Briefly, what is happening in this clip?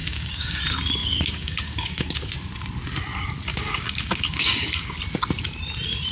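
Scattered small crackles and sharp clicks from a twig campfire burning, mixed with men chewing and tearing roasted meat close by.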